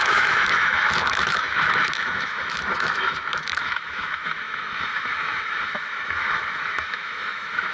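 Dog sled runners scraping and hissing over a packed snow trail as the sled is pulled along, with scattered crackles and knocks in the first half; the sound gets quieter and smoother about four seconds in.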